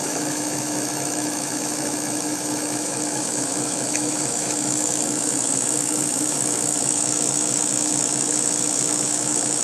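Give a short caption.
Milling machine running an end mill through a metal bar, a steady motor hum under a high-pitched cutting hiss.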